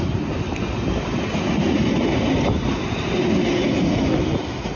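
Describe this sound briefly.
A Freightliner Class 90 electric locomotive passes hauling an intermodal container train.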